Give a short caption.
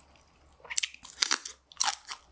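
Close-miked eating of noodles.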